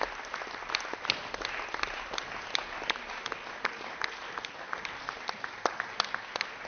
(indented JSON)
{
  "title": "bonn, frongasse, theaterimballsaal, bühnenmusik killer loop - bonn, frongasse, theaterimballsaal, schlussapplaus",
  "description": "soundmap nrw - social ambiences - sound in public spaces - in & outdoor nearfield recordings",
  "latitude": "50.73",
  "longitude": "7.07",
  "altitude": "68",
  "timezone": "GMT+1"
}